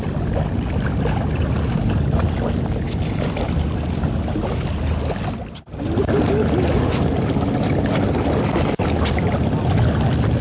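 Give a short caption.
Steady low, noisy seaside rumble of wind and choppy water.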